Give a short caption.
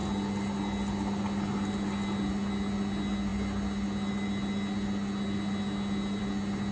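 Indesit 6 kg front-loading washing machine on its 1000 rpm spin with water in the drum, running at a steady speed with an even motor hum.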